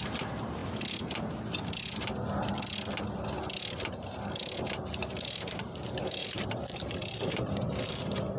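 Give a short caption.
Socket ratchet clicking in quick runs as it is swung back and forth on a nut at the bracket of a car's front strut assembly, with a few louder knocks of metal on metal.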